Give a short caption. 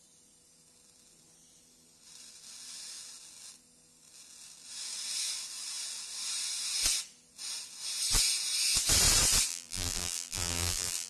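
High-voltage plasma arc from a CRT monitor's flyback transformer at about 27 kV, arcing in a rapid series of loud bursts switched on and off.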